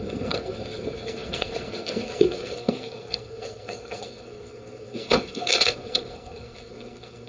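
Footsteps scuffing on a gravel floor with gear brushing against wooden walls. About two-thirds of the way through come three sharp, loud knocks in quick succession, the first on its own and the next two close together.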